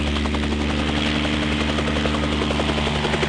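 Bell 47 crop-spraying helicopter hovering low, with a steady engine drone and rapid, even rotor chop.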